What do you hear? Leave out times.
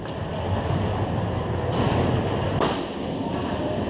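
Hockey game play echoing in an indoor rink: a steady scraping rumble with four sharp cracks of sticks striking the puck.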